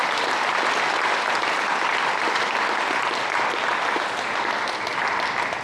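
Audience applauding, the clapping dying down near the end.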